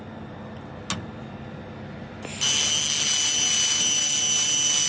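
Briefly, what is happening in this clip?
1000 W handheld fiber laser welder welding steel plate.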